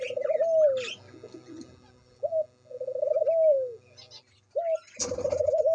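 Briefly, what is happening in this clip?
White doves cooing.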